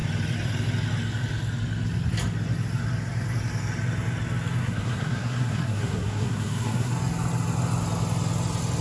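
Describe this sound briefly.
Steady low engine rumble from vehicles running nearby.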